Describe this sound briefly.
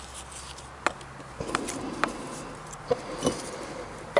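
Irregular light clicks, taps and rustling from hands handling a lighter and burning tinder at the opening of a brick rocket stove.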